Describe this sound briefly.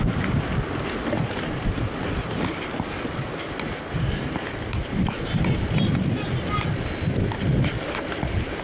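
Wind buffeting the microphone of a handlebar-mounted Akaso Brave 7 action camera on a moving bicycle, mixed with rumbling tyre and road noise.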